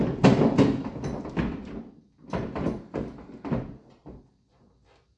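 Plastic end cap being pushed and worked onto the end of a ceiling light fixture's diffuser cover: a quick run of scraping knocks for about two seconds, a short pause, then several more knocks that die away.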